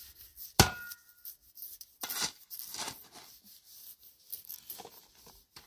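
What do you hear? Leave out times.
Irregular knocks and crunching handling noise.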